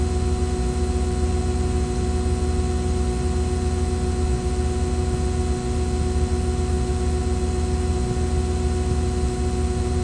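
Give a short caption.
Steady electrical hum with several fixed tones over a constant hiss, unchanging throughout.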